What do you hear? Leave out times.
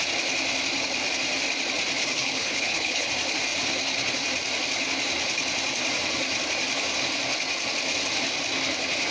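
Grain mill running steadily at full speed while it grinds dried fava beans into flour, a loud even mechanical din with no change in pace.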